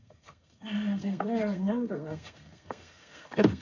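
Mostly a woman speaking, from about a second in, with a pause and more talk near the end. A few faint paper-handling clicks come before the speech.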